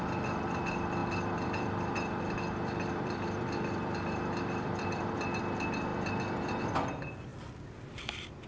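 Methods 5-ton welding positioner's table drive, motor and gearing, running with a steady hum and light ticking, then stopping abruptly about three quarters of the way through.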